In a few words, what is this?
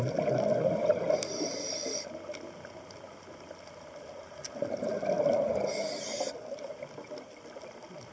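scuba regulator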